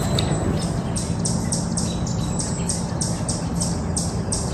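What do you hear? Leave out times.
A bird calling in the woods.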